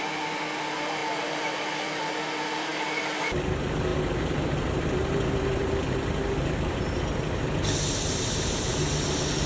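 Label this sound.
electric train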